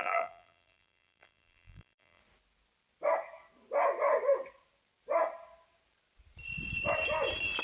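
A dog barking faintly, in short single and double barks spaced a second or two apart. Near the end a steady hiss with high thin tones fades in.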